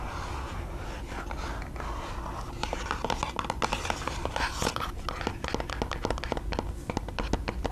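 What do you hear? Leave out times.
Long fingernails scratching softly on a small cardboard box.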